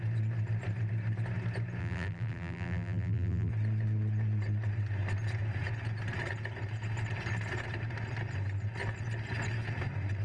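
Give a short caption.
Off-road race vehicle's engine running hard in a steady drone, heard from inside the caged cab. Constant rattling and knocking come from the chassis as it bounces over rough dirt.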